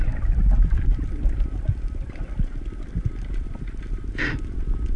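Underwater sound through an action camera's housing: a steady low water rumble with scattered faint clicks, and one short hissing burst a little over four seconds in.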